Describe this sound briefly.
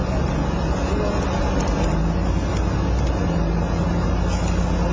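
A steady, loud rumbling noise with muffled, indistinct voices in it.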